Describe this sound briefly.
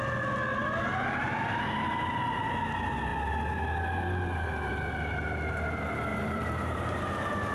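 FDNY tower ladder fire truck's siren wailing as the truck drives off.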